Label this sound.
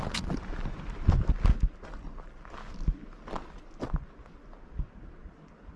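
footsteps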